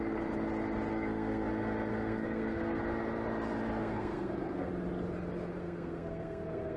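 Motor scooter engine running while being ridden, a steady drone that drops in pitch and gets a little quieter about halfway through.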